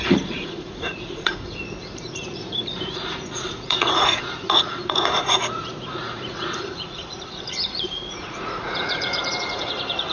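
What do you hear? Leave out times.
Birds chirping in a garden.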